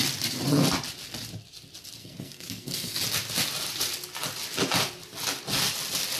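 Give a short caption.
Thin plastic packaging crinkling and rustling as it is handled, in irregular crackles of varying loudness.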